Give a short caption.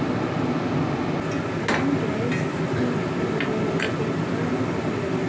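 A spatula and spoon knocking and clinking against a pan while pork adobo is stirred.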